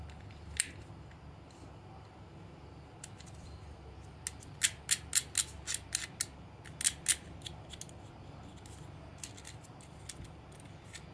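Sharp plastic clicks and snaps from handling a toy mechanical praying mantis as its parts are pressed and fitted. There is one click about half a second in, then a quick run of about ten clicks in the middle, with a few fainter ticks later.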